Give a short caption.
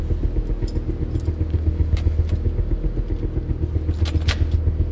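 Car engine running steadily, heard from inside the cabin.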